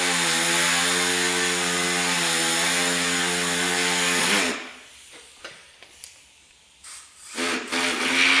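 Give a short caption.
Pneumatic air saw running as it cuts the plastic slats out of a pickup grille, with a steady buzzing tone whose pitch wavers slightly.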